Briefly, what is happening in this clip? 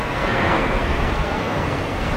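Jet airliner engines running: a steady, even noise with a faint high whine.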